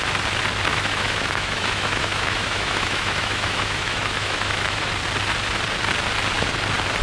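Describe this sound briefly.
Steady hiss and crackle of an old optical film soundtrack, with a low hum and an occasional faint click.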